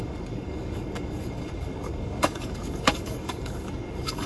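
Sharp clicks and taps of a small cardboard box being handled and opened, two louder ones about halfway through and a quick cluster near the end, over a steady low rumble inside a car.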